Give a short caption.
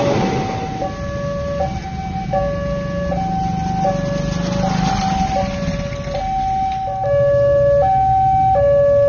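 Railway level-crossing warning alarm sounding two notes in steady alternation, over the low rumble of an approaching train.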